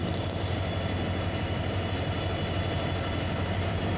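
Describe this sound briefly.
Train locomotive running, heard from inside the driver's cab: a steady engine noise with a strong low hum.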